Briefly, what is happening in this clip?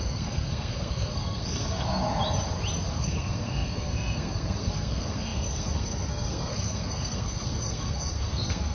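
Steady chorus of insects such as crickets, a continuous high-pitched trill at two steady pitches over a low background rumble, with scattered short chirps.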